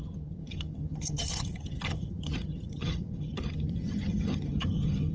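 Close-up chewing of a mouthful of crunchy hard-shell taco: irregular, crisp crunches as the shell is bitten and ground between the teeth.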